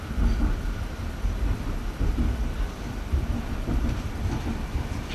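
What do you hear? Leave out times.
Stadler Variobahn light-rail tram running along its track, heard from inside the car: a steady low rumble of wheels on rails.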